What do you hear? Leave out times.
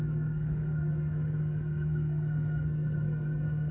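Airliner's jet engines at low taxi power heard from inside the cabin: a steady drone with a strong low hum and a fainter higher tone.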